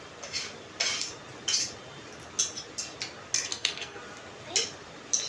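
Eating utensils clinking and scraping against a plate or food container in about a dozen short, irregular clicks.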